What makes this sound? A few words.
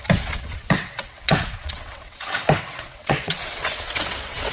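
machete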